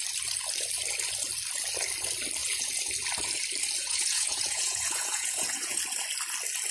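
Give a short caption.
Irrigation water flowing and trickling along a flooded furrow between crop rows: a steady watery rush with no distinct events.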